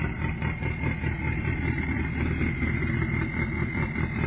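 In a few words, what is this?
car engine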